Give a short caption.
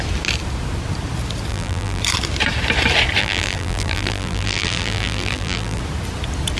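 Popcorn being eaten.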